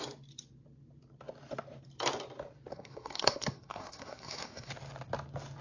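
A cardboard blaster box of trading cards being torn open by hand, then its wrapped packs pulled out. Scattered tearing and crinkling with a few sharp clicks begins about one and a half seconds in.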